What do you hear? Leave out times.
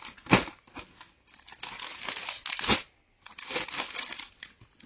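Sarees in their packaging being handled and pulled out of a box.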